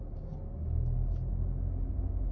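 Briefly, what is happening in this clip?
Car engine and road rumble heard from inside the cabin as the car moves off.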